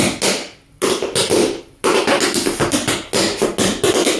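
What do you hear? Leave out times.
Tap shoes striking the floor in quick rhythmic phrases.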